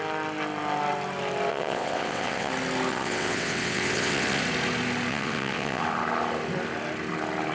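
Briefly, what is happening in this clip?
Pitts S-1S aerobatic biplane's piston engine and propeller running overhead during aerobatics.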